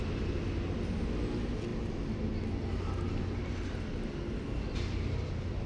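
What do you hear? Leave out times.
Ambience of a station shopping concourse.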